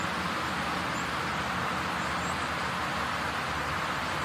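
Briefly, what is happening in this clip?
Steady, noisy background din of a fish market.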